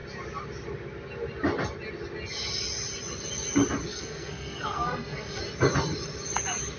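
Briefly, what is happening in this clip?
Train carriage running, heard from inside.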